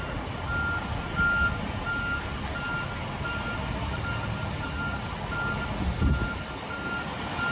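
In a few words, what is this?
backup alarm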